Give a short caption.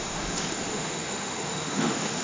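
Steady rush of a trout stream's flowing water, with a few faint ticks.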